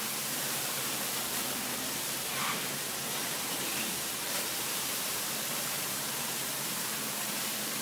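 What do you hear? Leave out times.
High-pressure rotary surface cleaner blasting hot water onto concrete, its spray and vacuum recovery making a loud, steady hiss with a low machine hum underneath.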